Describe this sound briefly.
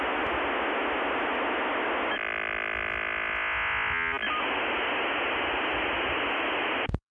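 Dial-up modem handshake: a steady high answer tone and stepped beeps, a quick run of squealing tones.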